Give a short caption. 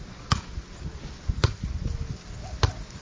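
A volleyball knocked back and forth in a beach rally.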